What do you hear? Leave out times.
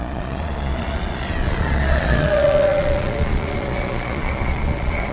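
Whine of an E-flite F-15 Eagle radio-controlled electric ducted-fan jet in flight.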